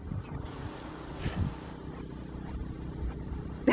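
Low, steady rumble of wind buffeting the microphone outdoors, with a couple of faint short sounds about half a second and one and a half seconds in.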